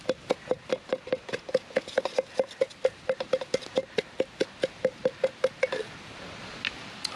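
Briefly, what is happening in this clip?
Wooden stick pounding and mashing food to a purée in a Vargo BOT pot.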